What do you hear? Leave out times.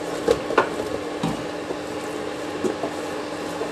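Metal potato masher pressing and mashing boiled white peas and potatoes in a pan, with irregular clicks and knocks as the masher hits the pan. A steady hum runs underneath.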